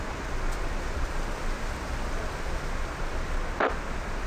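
Steady distant rushing of a Boeing 737's jet engines at low power as it lines up on the runway. Two short clicks, one at the start and one about three and a half seconds in, come from an air-band radio as transmissions key on and off.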